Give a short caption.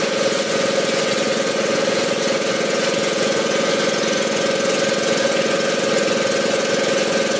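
Small engine of a borewell drilling setup running steadily at constant speed.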